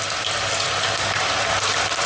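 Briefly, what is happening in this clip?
Diced carrots deep-frying in hot oil in a pot: a steady sizzling hiss that builds as they go in.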